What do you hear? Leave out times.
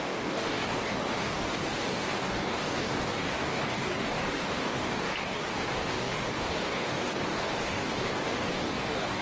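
Tsunami floodwater rushing and churning, a steady rush of water noise.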